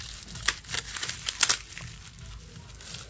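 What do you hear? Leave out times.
Plastic bubble wrap crinkling as it is handled and pulled open by hand.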